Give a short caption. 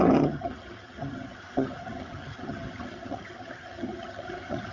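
Wooden river boat being rowed.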